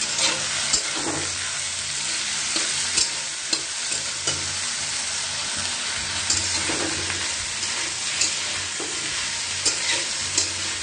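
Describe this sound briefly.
Potatoes and ivy gourd sizzling as they stir-fry in a steel kadhai, with frequent clicks and scrapes of the spatula against the pan.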